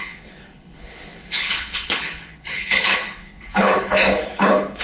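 Metal clanks and knocks from working an engine block on an engine stand: a string of sharp, ringing strikes that starts about one and a half seconds in and comes roughly every half second, louder toward the end.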